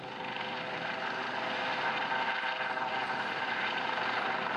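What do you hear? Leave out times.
US Coast Guard MH-65 Dolphin helicopter flying low, its twin-turbine engines and rotor giving a steady, dense running noise.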